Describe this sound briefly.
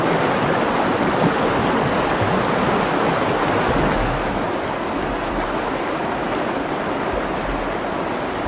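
The Virgin River rushing and babbling over rocks in shallow riffles, a steady rush of water.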